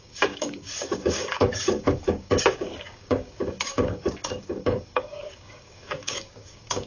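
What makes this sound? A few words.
spoon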